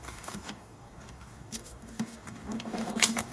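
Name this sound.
diesel engine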